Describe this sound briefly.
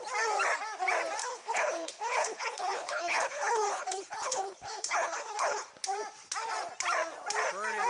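A pack of bear hounds baying together at a tree, many voices overlapping without a break: the tree bark that signals they have the bear treed.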